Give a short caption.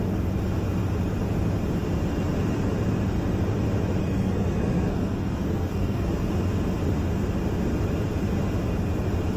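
Cockpit noise of a Robin light aircraft's piston engine and propeller running steadily on final approach.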